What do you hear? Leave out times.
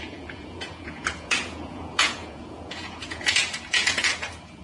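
Kitchen scissors snipping and scraping inside an opened crab's top shell: irregular sharp clicks of the blades and shell, a few of them louder.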